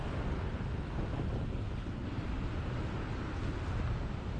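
Wind rushing over the microphone of a paraglider's camera in flight, a steady, low, even noise.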